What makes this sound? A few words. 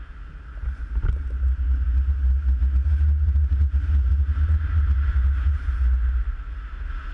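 boat engine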